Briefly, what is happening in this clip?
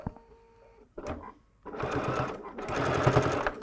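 Electric sewing machine stitching through layers of quilted fabric, running in short bursts.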